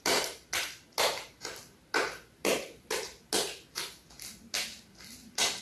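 Sticky homemade slime, made of glue, shampoo and toothpaste, being pressed and slapped against a tile floor and pulled up again. It makes a short wet squelch about twice a second, and it is just starting to come unstuck from the floor.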